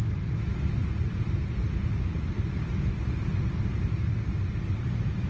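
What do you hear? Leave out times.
Boeing 777-200ER cabin noise on approach with flaps extended: a steady, even low rumble of engines and airflow heard inside the cabin from a window seat beside the wing.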